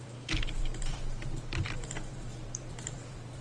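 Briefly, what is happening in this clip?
A handful of sharp computer mouse and keyboard clicks.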